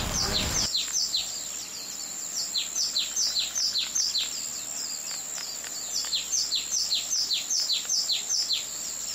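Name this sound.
bird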